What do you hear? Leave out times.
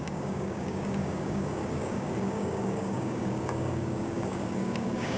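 A city bus's diesel engine running steadily, heard from inside the cabin.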